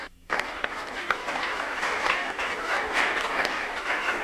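Audience applauding, many hands clapping; it starts about half a second in.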